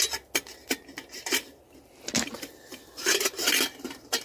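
Lid of a stainless steel camp percolator being fitted and pressed on: scattered light metal clicks and clinks, with a quick cluster about three and a half seconds in.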